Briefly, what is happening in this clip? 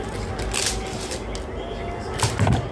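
Serrated bread knife sawing through the crust of a freshly baked loaf of beer bread in a few short strokes.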